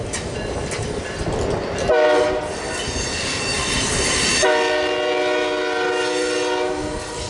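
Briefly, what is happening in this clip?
Amtrak train horn.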